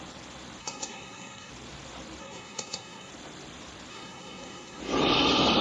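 Two pairs of faint clicks about two seconds apart, a computer mouse button pressed and released. Near the end comes a louder noisy rush lasting about a second.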